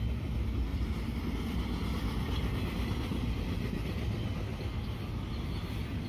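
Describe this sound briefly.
Double-stack intermodal freight train's container well cars rolling past: a steady rumble with the clatter of steel wheels on the rails.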